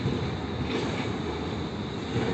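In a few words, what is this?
tram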